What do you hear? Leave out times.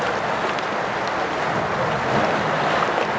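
Steady rushing of wind on the microphone mixed with small lake waves lapping against a rocky shore.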